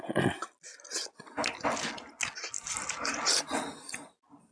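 Close-miked chewing and biting of bone-in buffalo meat, wet mouth sounds with two sharp crunching clicks near the middle.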